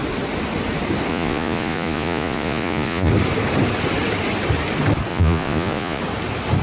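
River water rushing and splashing around a boat's hull as it floats through riffles, with wind on the microphone. A few low thumps come in the second half.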